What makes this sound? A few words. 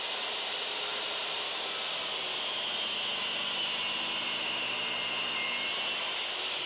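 miter saw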